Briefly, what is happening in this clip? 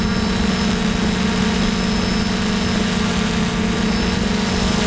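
DJI F550 hexacopter's motors and propellers buzzing in flight, heard up close from the camera on its frame.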